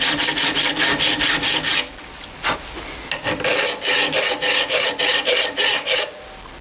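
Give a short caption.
A hand file rasping along the edge of an old steel Gilpin axe head clamped in a vice, in quick repeated strokes, smoothing off rough, pitted edges.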